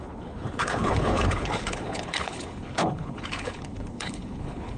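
A road collision just ahead, heard from inside a following car: a rush of noise about a second in, then a few sharp knocks and one loud bang about three seconds in, with a last knock a second later.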